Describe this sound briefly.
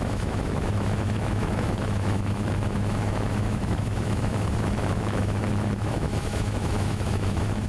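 Drone's motors and propellers droning steadily, heard through the aircraft's own onboard camera microphone, as a low hum with a hiss of wind over it.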